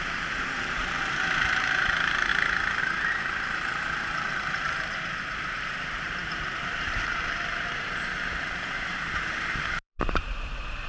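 Small engines of rental go-karts running around a track, a steady distant drone. About nine and a half seconds in it cuts out for a moment, and a louder, uneven rumble follows.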